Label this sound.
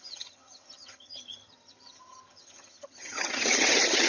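rustling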